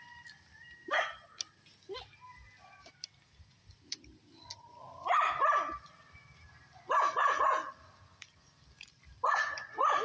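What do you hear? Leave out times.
A dog barking repeatedly, in single barks and quick runs of two or three.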